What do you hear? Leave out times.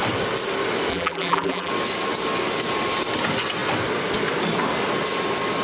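Automatic brochure folding and gluing machine running: a steady, dense mechanical clatter with a constant hum under it.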